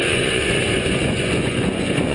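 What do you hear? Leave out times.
Dirt bike engine under hard riding, revving up and dropping back again and again as the rider throttles and shifts through corners and straights.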